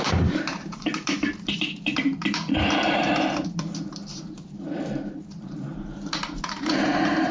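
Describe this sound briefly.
Close-up handling of hand tools and pipe fittings: a run of small clicks and knocks.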